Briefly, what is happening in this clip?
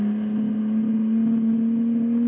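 Turbocharged 300-cubic-inch straight-six of a 1970 Ford F-500 truck running hard under load as it pulls a weight sled.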